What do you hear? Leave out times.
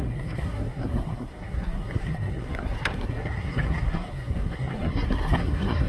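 Wind buffeting the microphone of a camera on a mountain bike ridden fast down a dirt trail, with the rumble of tyres over the ground and a few sharp clacks from the bike over bumps.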